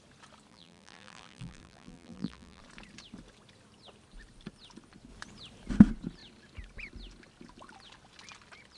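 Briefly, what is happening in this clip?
Young white domestic ducks quacking and dabbling their bills in shallow water, with many small splashes and clicks.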